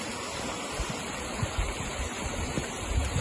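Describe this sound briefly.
Steady rush of a waterfall and its rocky mountain stream, with a few soft low thumps underneath.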